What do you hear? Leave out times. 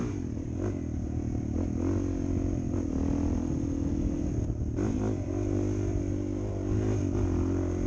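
Suzuki DR 400 dual-sport motorcycle's single-cylinder four-stroke engine running steadily under way, its revs rising and falling with the throttle.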